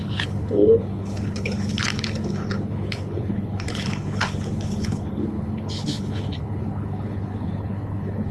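Plastic wrapping of a flower bouquet rustling and crinkling in a few short crackles as it is handled, over a steady low hum.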